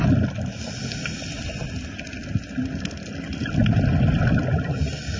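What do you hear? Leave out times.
Underwater sound through a dive camera's housing: a scuba diver's exhaled bubbles rumbling in two long swells.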